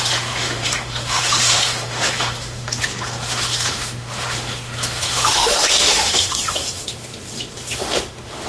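Water sloshing and dripping as fresh collard greens are swished around in a pan of water in a sink and lifted out by the handful, leaves splashing and dripping.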